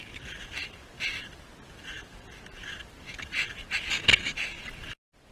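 Snowshoe steps crunching on packed snow, one step about every half second to second, with one sharper knock about three and a half seconds in and a brief cut to silence near the end.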